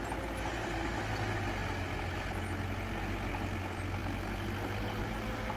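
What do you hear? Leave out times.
Diesel engine of earthmoving machinery running steadily at a low drone.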